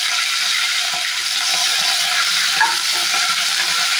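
Hot oil in a kadai sizzling steadily with a high hiss, as the water in fresh curry leaves, green chillies and crushed garlic fries off. A ladle stirs near the end.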